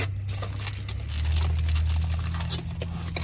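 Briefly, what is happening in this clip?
Aluminium foil wrapper crinkling and rustling as it is handled around a burger during a bite.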